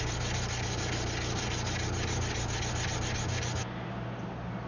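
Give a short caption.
Hand sanding a Damascus steel knife blade with 500-grit sandpaper on a backing stick.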